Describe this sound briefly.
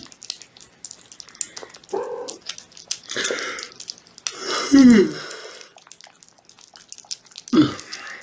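Kittens and their mother cat eating wet cat food off a plate, a steady patter of small wet chewing and lapping clicks. Late on come a few short cat calls, the loudest sliding down in pitch.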